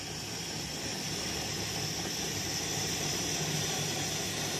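Modified welding torch burning LPG mixed with compressed air instead of oxygen: a steady hiss of the jet flame that grows louder over the first second or so, then holds.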